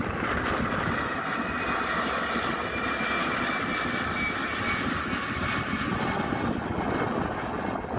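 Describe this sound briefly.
Airbus A320-200 jet engines climbing out after takeoff.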